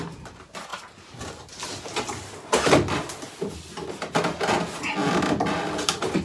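Cardboard packaging being handled: rustling and scraping with a few knocks as the box flaps are pushed back from the top of the boiler, busiest from about two seconds in.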